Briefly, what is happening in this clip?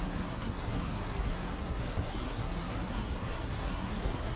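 Strong wind buffeting the action camera's microphone over the rush and spray of water off the hulls of a Tornado racing catamaran sailing fast upwind.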